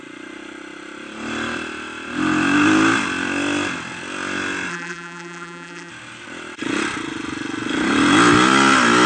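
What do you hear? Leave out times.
Dirt bike engine running under the rider, revving up and easing off again and again, its pitch climbing with each burst of throttle. The sound jumps abruptly a few times.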